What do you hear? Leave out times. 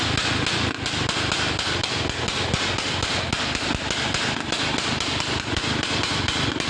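Suzuki X4 125 motorcycle engine running at idle through an aftermarket DRS exhaust, a rapid, slightly uneven stream of sharp exhaust pulses.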